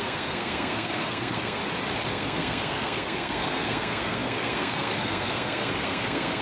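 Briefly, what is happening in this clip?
Steady rain falling on a paved courtyard and garden plants.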